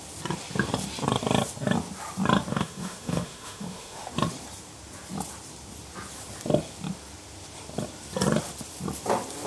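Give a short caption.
Pigs grunting.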